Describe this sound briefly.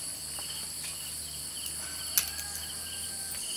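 Steady insect chorus with a fine pulsing high buzz.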